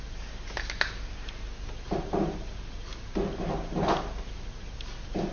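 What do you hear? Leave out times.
Soft, repeated rubbing strokes of a make-up brush swept across the face, with three light clicks from handled make-up items.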